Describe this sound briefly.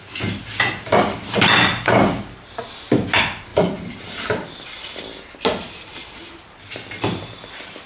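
Juniper slabs and boards being handled and laid down on a wooden bench.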